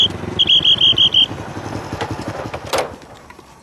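Traffic police pea whistle blown in fast trills, a short one ending just after the start and a second about a second long, over a motorcycle engine running low that fades out; a sharp click about three seconds in.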